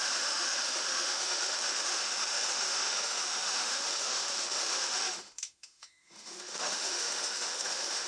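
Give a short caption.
Electric motor of a battery-electric miniature loco chassis running the wheels, crank arms and coupling rods through a roller-chain drive, a steady mechanical whirr.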